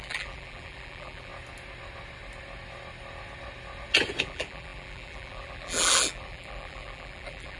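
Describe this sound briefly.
Light clicks and taps of small objects being handled.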